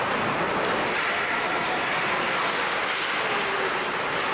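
Steady din of an ice hockey game in a rink: a constant noise wash with many faint, overlapping voices.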